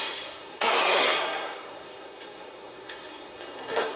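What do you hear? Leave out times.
Handling noises at a workbench as force gauges and their mounting parts are fitted.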